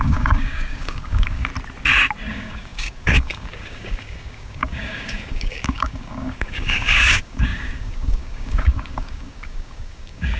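Water sloshing and splashing around a diver's inflatable surface float, with loud breaths every two to three seconds and a few sharp knocks of gear against the float.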